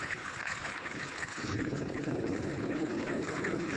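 Steady wind and road noise of a moving bicycle ride, with a louder low rumble coming in about one and a half seconds in.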